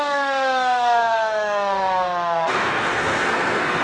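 Small red electric motor siren winding down, its pitch falling steadily. About two and a half seconds in it cuts off abruptly and gives way to a loud, even rushing noise.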